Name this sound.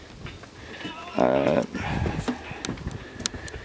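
voice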